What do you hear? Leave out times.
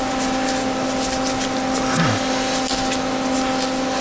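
A wrench clicking faintly a few times against an AN hose fitting as it is tightened, over a steady background hum.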